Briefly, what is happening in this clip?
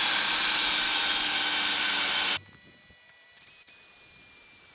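Makita 18V cordless drill boring into the steel flat-bar frame of a table base.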